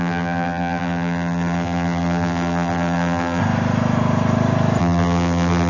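John Deere D105 riding lawn mower's engine running steadily under way, driving across the lawn; the sound changes abruptly shortly before the end.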